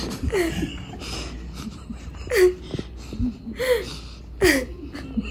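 A person's voice making short, breathy squeals, each dropping in pitch, heard as an annoying noise. There are several, and the loudest three come about a second apart in the second half.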